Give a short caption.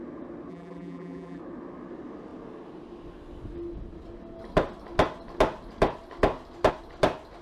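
Steady gas forge running.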